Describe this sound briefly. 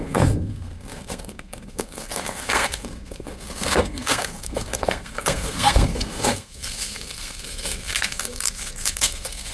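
Packing tape and a paper shipping label being torn off a cardboard shipping box by hand, in irregular rips and crackles.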